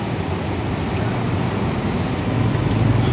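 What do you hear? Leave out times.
Large intercity coach rolling slowly past at close range amid steady traffic noise.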